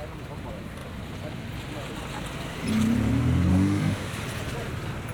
Soundscapes > Urban
A binaural walk around the Marrakech Medina. This is the central walled part of the city that features many 'souks' - winding, covered market streets. The various souks tend to feature different themes: blacksmiths, tanneries etc. Cars are excluded from most of the medina - this is mainly due to the narrowness of the streets - but this is compensated for by the constant danger of being knocked down by a motorbike or moped. The recording was made using a DIY set of in-ear binaural microphones based on Primo EM258 capsules into a Sony A10.